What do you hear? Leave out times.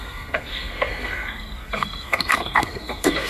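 Scattered clicks and rattles from handling a Honda CG125 motorcycle at its handlebars and ignition key, engine not running.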